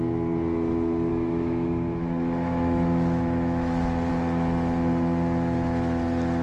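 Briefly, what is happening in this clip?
Small open boat's motor running at a steady cruising speed, with an unchanging drone and water rushing past the hull.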